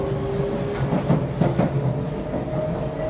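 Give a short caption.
SMRT C151C metro train's traction motors whining, the whine rising steadily in pitch as the train accelerates away from a station, over running rumble.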